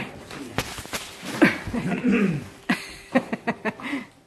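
Border collie puppies ripping up cardboard and paper on a wooden floor: tearing, rustling and paw scrabbling as a string of sharp, irregular clicks, with a few short puppy vocalisations, the loudest about one and a half seconds in.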